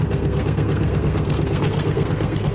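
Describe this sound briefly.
Fishing boat's diesel engine running steadily with a fast, even throb.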